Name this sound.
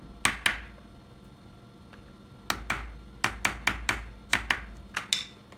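mallet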